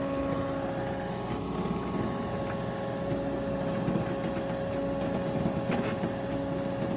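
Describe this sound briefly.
Menzi Muck M535 spider excavator's diesel engine running steadily under hydraulic load as the machine works its arm and legs down a near-vertical wall.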